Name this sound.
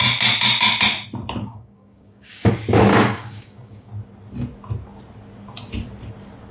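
hammer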